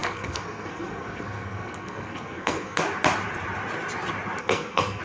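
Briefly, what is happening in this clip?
Sharp taps as a stiff paper card is knocked against a plastic tray to shake off loose rangoli powder.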